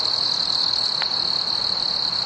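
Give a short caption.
Night forest ambience: a chorus of insects trilling steadily at a high pitch, broken by brief pauses.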